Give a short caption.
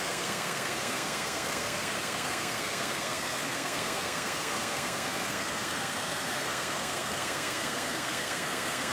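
A tall waterfall tumbling in tiers down a rock face: a steady, even rush of falling water that does not change.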